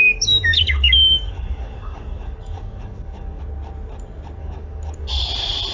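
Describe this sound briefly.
High-pitched insect chirring in two long stretches.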